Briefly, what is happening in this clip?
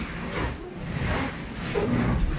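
Inflated latex balloons rubbing and squeezing under a person's weight as they shift on a pile of them, in a run of uneven rustling swells.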